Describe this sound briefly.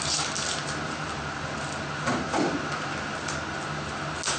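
Hands handling Star Wars Masterwork trading-card boxes and foil card packs: scattered crinkles, taps and rustles of cardboard and foil wrapper, a few sharper than the rest, over a steady faint hum.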